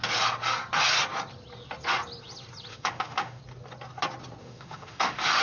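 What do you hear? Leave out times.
Hand-tool scraping and rubbing on iron in irregular strokes, like filing or brushing the metal.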